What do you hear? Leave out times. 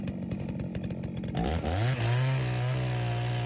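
Two-stroke chainsaw running at speed as it cuts into the base of a standing teak trunk.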